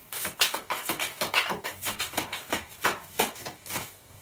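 A deck of tarot cards being shuffled by hand: faint, irregular soft card flicks and taps, several a second.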